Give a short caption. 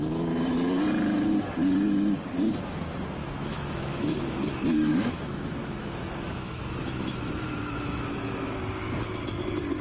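Honda CR250R two-stroke dirt bike engine with an aftermarket pipe, revving continuously as it is ridden, its pitch rising and falling as the throttle is worked.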